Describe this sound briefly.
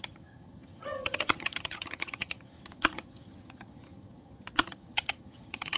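Mechanical keyboards typed on in bursts of rapid clacking keystrokes with short pauses between.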